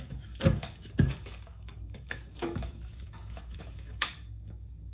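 Hard plastic top of a tabletop fume extractor being handled and fitted onto its housing: a couple of knocks about a second in, then light rattling and a sharp click near the end as it is pressed into place.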